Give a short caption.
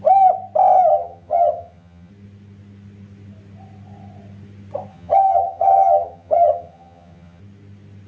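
Spotted dove (tekukur) cooing.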